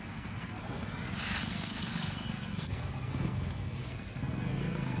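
Motorcycle engine running close by, a steady low hum that grows louder in the second half, with a short rustle about a second in.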